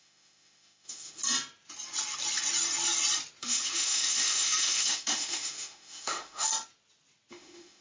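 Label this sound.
whisk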